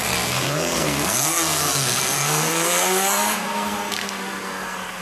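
Two-stroke 250 cc sport motorcycles revving as they pull away. The engine pitch blips up and down a few times, then climbs in one long rev, and the sound fades near the end as the bikes move off.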